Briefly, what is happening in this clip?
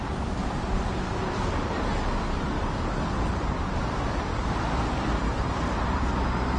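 City road traffic: a steady hum of cars on the road.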